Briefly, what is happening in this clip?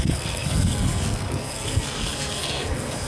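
Spinning fishing reel being cranked to retrieve a lure, a steady mechanical reel sound.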